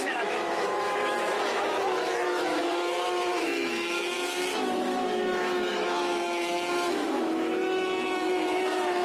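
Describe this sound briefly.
Several kartcross buggies racing on a dirt track, their high-revving motorcycle engines rising and falling in pitch as they accelerate, shift and brake into corners.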